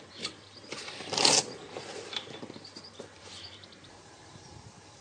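Handling an inflatable kayak seat's webbing back strap and plastic buckle: a few light clicks and a short scraping rustle about one and a half seconds in, the loudest sound.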